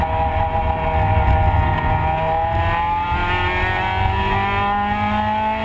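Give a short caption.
Race car engine heard from inside the cabin at full throttle. Its pitch climbs as it pulls through each gear and drops at each shift and under braking, several times over.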